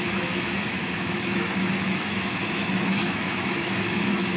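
Loaded covered hopper cars of a freight grain train rolling past: a steady rumble of wheels on rail with a low, even hum. A few brief sharper, higher sounds come around the middle and near the end.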